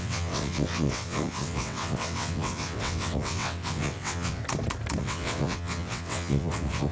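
A horse's hooves clopping on an asphalt road as it pulls a wooden cart, in a quick, even rhythm of about five or six strikes a second, over a steady low rumble.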